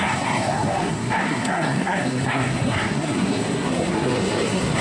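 Siberian husky giving a quick run of about eight short, high, whiny yips over the first three seconds.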